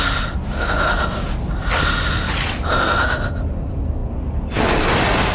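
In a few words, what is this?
woman's voice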